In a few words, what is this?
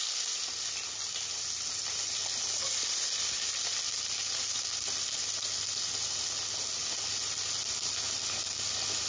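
frying onions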